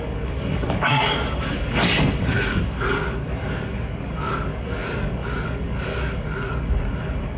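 A man gasps sharply for air about a second in and again a second later, then breathes in short, quick breaths, about two a second.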